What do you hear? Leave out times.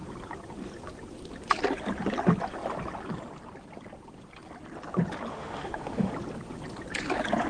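Canoe being paddled.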